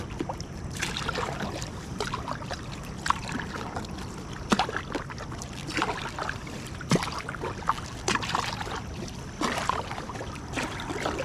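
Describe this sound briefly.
Water lapping and splashing around an inflatable kayak, with small irregular knocks and ticks over a steady low hum.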